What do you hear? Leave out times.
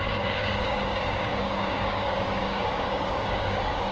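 A train passing nearby.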